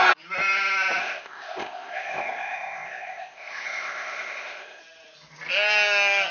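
Sheep bleating, about five wavering bleats one after another, the first one the loudest.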